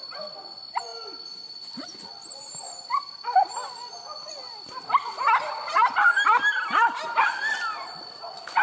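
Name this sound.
dog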